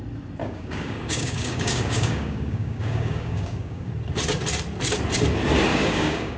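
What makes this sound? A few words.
chicken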